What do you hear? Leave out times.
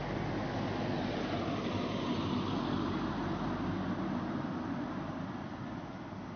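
A vehicle passing by.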